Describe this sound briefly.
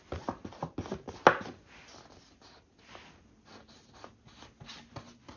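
Close-up sounds of a leather book being worked by hand.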